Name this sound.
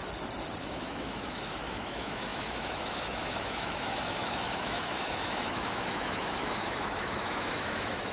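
stream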